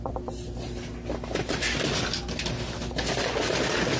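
Packaging being handled: plastic and cardboard rustling and crinkling, a run of small clicks and crackles that starts about a second in and grows louder toward the end.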